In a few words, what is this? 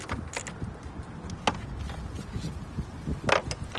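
ratchet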